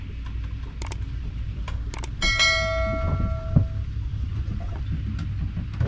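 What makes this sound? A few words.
boat hatch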